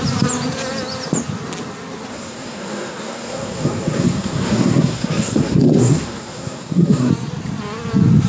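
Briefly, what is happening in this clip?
Honeybees buzzing around a beehive.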